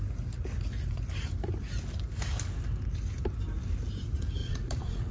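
Footsteps on a forest trail: scattered light crackles and scuffs, with a sharp click about two and a half seconds in and another near the end, over a low steady rumble.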